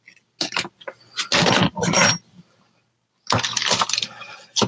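Foil wrapping being crinkled and pulled off a block of cream cheese: a run of short rustling bursts, then a longer scratchy rustle near the end.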